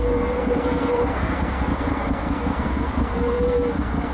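Ducati Monster 696's air-cooled two-cylinder L-twin engine idling, an even, steady beat of low pulses.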